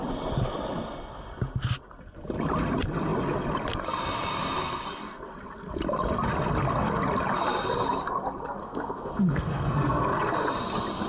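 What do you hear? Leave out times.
Scuba diver breathing through a regulator.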